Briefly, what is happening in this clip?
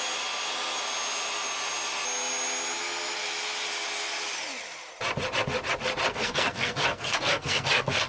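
A Festool track saw runs through a solid walnut slab.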